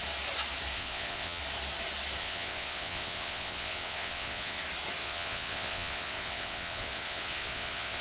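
Kitchen faucet running steadily, its stream falling onto chopped collard greens in a stainless steel sink: an even, unbroken hiss of water.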